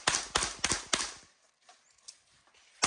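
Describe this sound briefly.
Tanfoglio pistol firing strings of rapid shots, many in quick pairs.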